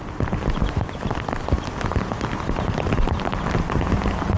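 Rain falling, with large drops striking a hard surface close by in sharp, irregular taps, several a second.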